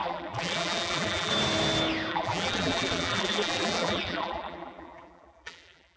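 Electric pressure washer firing in short bursts, the jet hissing onto a car's door sill. At each pull of the trigger the motor whine rises and holds steady, and at each release it falls away. The first burst ends just after the start, two more follow, and the last dies away about four seconds in.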